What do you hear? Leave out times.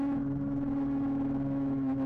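Kawasaki Ninja 636's inline-four engine running at a steady pitch.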